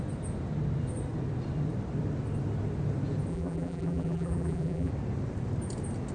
A recording taken from a small wooden platform with a bench that overlooks the Chattahoochee. The water is so still that it's completely inaudible. Traffic from the nearby road is heard, as is the human activity emanating from riverside park. Some wildlife also made it into the recording, including a cardinal that nearly clipped my preamps with its chirp.
[Tascam Dr-100mkiii w/ Primo EM-272 omni mics, 120hz low cut engaged]
28 June, ~16:00